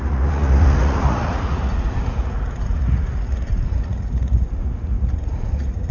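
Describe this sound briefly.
Riding noise on a head-mounted camera while cycling.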